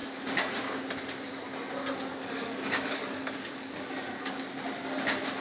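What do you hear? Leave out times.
Production-line machinery running, with a steady hum and frequent irregular clicks and knocks.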